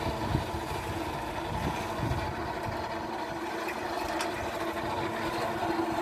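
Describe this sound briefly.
Minerva 230 handy concrete mixer running.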